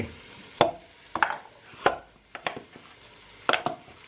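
Hand-kneading of oiled chapati dough in a stainless steel bowl: about six sharp, wet slaps and squelches as the dough is pressed and folded, the noise of the oil in the dough.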